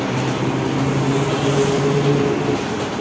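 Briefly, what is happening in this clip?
Trolleybus traction motor whining as the vehicle pulls away, heard from inside the passenger cabin.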